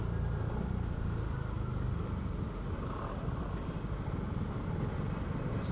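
Motor scooter being ridden through traffic: steady engine and road noise with wind rumbling on the microphone, and other vehicles passing close by.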